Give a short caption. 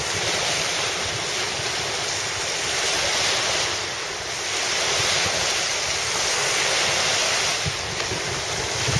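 Wind buffeting the microphone in gusts, over the wash of choppy sea waves.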